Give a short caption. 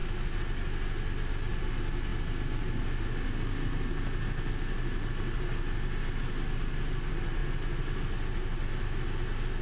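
A vehicle engine idling steadily at close range, with a heavy low rumble and a faint constant high tone above it.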